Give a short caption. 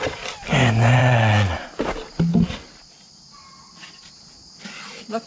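Hands-on carpentry sounds from fitting and clamping wooden siding boards: scattered knocks and handling noises.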